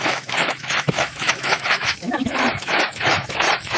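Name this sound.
squeegee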